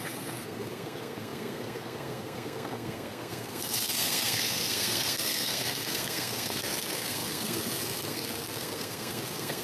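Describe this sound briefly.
A couple of knife taps on a plastic cutting board.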